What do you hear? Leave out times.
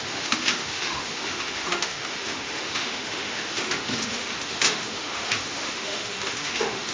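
Steady rain falling and pattering on surfaces, with scattered sharper drip-like taps.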